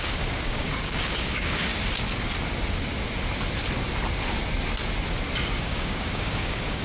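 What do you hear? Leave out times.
Forest ambience outdoors.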